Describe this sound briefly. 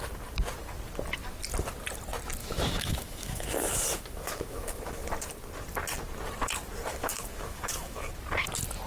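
A person chewing and biting into curried chicken and mutton with rice.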